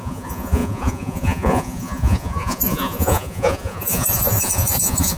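Dogs playing together, making short scattered vocal sounds, with a patch of high crackling from about three and a half seconds in.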